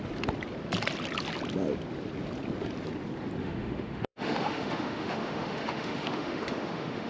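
Wind buffeting the microphone and choppy lake water lapping against a kayak hull, with a few small clicks and a brief louder burst about half a second in. The sound cuts out for an instant just past halfway.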